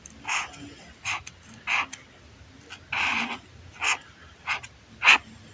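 Black marker pen drawing lines on squared paper: about seven short strokes, one a little longer just past the middle, and the last the loudest.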